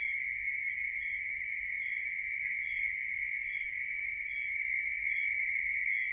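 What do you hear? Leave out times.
Night insects, crickets, trilling steadily in one continuous high-pitched chorus.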